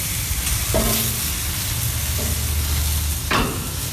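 Filet mignon steaks sizzling on the hot grates of a gas grill, a steady hiss. There is a sharp click about three and a half seconds in as metal tongs move a steak.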